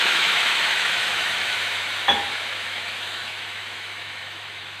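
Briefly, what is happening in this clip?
Milk poured into a hot pan of bread crumbs roasted in ghee, sizzling loudly at once and slowly dying down.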